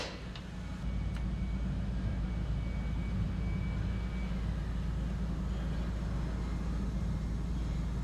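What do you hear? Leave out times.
Chassis greasing with a hose-fed grease gun under a mixer truck.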